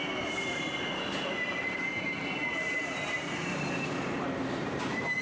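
R62A subway train pulling into the station, with a loud, high-pitched steady squeal from its wheels and brakes as it slows. The pitch rises a little near the end.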